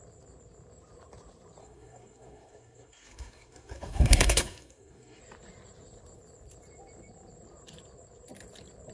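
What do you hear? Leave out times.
Steady high insect chirring in the background.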